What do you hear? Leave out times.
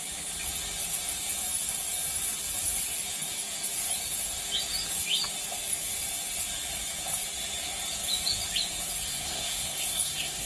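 Ultrasonic cleaner warming up: a steady hum with a high whine running under everything.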